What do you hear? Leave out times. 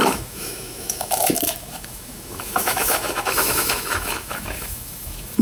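Mouth noises from rinsing and spitting out water after brushing with charcoal tooth powder.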